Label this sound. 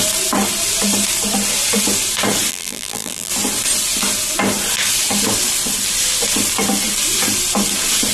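frying vegetables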